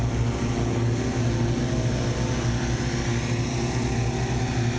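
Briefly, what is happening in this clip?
Petrol-engined balloon inflator fans running steadily, a loud constant engine hum with propeller whirr, during cold inflation of the balloon envelopes.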